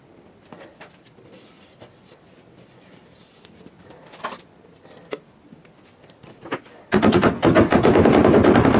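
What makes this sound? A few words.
mallet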